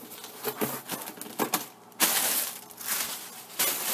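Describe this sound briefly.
A cardboard shipping box being handled and opened: packing tape tearing, cardboard scraping and flaps rustling, with scattered knocks against the table.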